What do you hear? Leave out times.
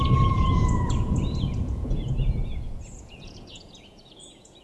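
Outdoor nature ambience: birds chirping over a low background rumble.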